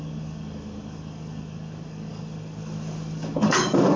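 A classroom chair pulled out from a desk: a short scrape and clatter with a couple of knocks about three and a half seconds in, over a steady low hum.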